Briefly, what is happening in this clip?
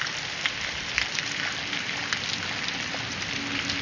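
Steady light rain falling on a wet paved street, a constant hiss of rainfall with many close drops ticking.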